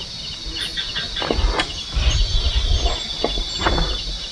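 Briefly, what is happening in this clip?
Night insect chorus of crickets trilling steadily, one high and even, another pulsing just below it. Scattered sharp clicks and soft knocks sound over it.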